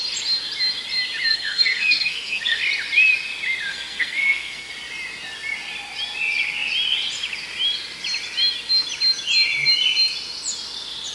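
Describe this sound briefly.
Several songbirds singing over one another in a dense chorus of varied chirps, whistles and sweeping phrases.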